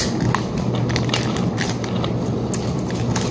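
Crinkly snack wrapper being handled and worked open, giving scattered small crackles and clicks over a low steady hum.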